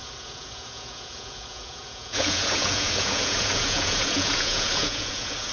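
Tap water running into a stainless steel sink and splashing over hands being washed. The rush of water steps up sharply about two seconds in and eases a little near the end.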